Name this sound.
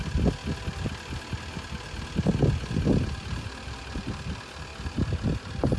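wind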